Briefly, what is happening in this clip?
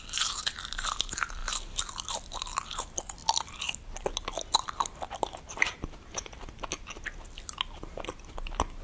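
Close-miked chewing of soft, foamy marshmallows.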